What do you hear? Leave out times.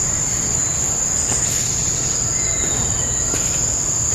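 Forest insects singing in one steady high-pitched drone.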